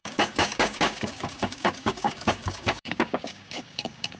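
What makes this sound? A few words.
spoon and bowl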